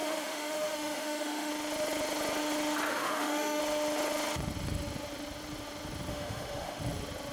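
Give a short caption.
Steel scaffolding tubes and frames clanking, knocking and scraping as they are handled, over a steady hum.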